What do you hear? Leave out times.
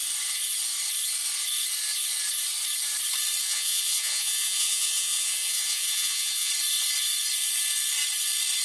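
Old bench drill press running, its bit boring into the wooden guitar body: a loud, steady mechanical whine with a noisy edge and several held tones.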